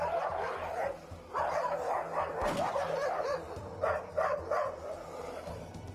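Jindo dogs barking and snarling in a fight through a fence, in a continuous run of harsh bursts.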